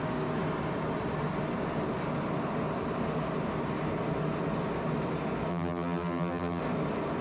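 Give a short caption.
1941 Axelson 14x30 engine lathe running steadily under power, an even machine noise with a faint steady gear whine over it.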